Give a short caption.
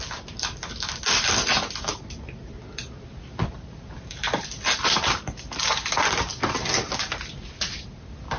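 Plastic shrink-wrap crinkling and tearing as it is pulled off a Blu-ray case, in irregular bursts.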